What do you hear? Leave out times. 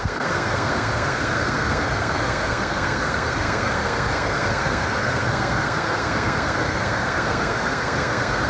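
Waterfall plunging onto rock and a pool: a steady, loud rush of falling and splashing water.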